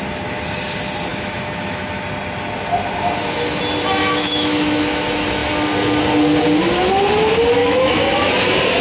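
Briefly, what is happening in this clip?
Alstom X'Trapolis 100 electric train pulling away from a station: a steady electrical hum with a couple of short hisses.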